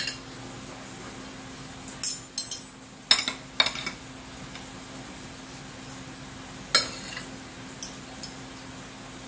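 Metal spoon and fork clinking and scraping against a plate while eating rice. The clinks are scattered, with a cluster about two to four seconds in and a sharp one about seven seconds in.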